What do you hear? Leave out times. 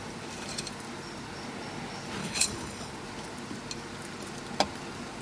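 A few light, sharp clicks and taps as a Mexican beaded lizard moves its snout and claws among quail eggs in a terracotta dish.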